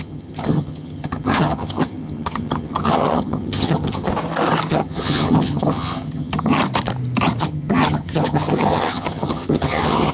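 Cardboard shipping case being opened by hand: packing tape cut and torn, cardboard flaps scraping and rustling, with irregular sharp clicks and knocks as the card boxes inside are moved.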